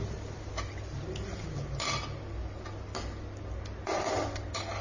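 A slotted steel spoon stirring wet onion-tomato masala in a metal pan, with scrapes and clinks against the pan: a light one about a second in, sharper ones at about two and three seconds, and a quick cluster just after four seconds.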